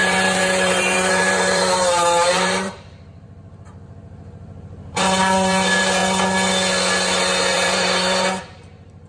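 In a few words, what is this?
die grinder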